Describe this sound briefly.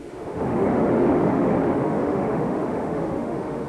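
X-15 rocket plane's engine firing.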